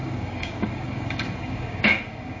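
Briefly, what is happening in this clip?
A few sharp, isolated clicks of steel ratchets knocking against one another as they are handled.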